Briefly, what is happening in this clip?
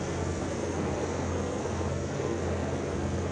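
Griffon 12000TD passenger hovercraft running, its ducted propellers and engines giving a loud, steady drone with a deep hum.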